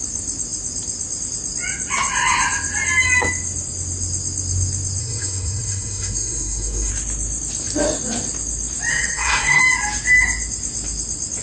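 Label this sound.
rooster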